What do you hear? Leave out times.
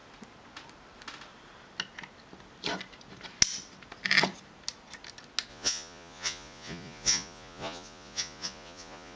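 Small plastic and metal parts of a 3D-printer printhead clicking and clacking as they are handled and fitted together by hand.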